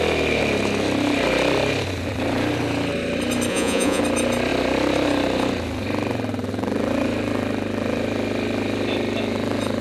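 Single-cylinder ATV engine running under way on a dirt trail, its pitch easing off and picking up again a couple of times, with a brief rattle about three seconds in.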